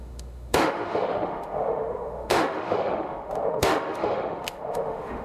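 Three shots from a 2-inch-barrel Taurus 942M .22 Magnum revolver fired double action, the first about a second in and the others roughly 1.8 and 1.3 seconds apart, each trailing off in a decaying echo.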